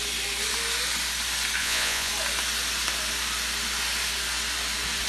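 Raw ground beef sizzling steadily in a hot frying pan as it is laid in by hand.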